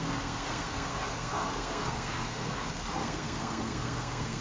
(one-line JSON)
{"title": "Maria Valeria Bridge, Sturovo-Esztergom, Traffic", "latitude": "47.80", "longitude": "18.73", "altitude": "101", "timezone": "GMT+1"}